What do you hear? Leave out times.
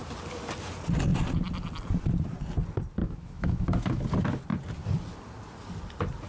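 Goat bleating.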